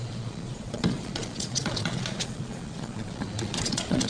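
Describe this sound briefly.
Irregular small clicks and taps of a precision screwdriver and fingers on a BlackBerry Z10's frame as its tiny screws are taken out.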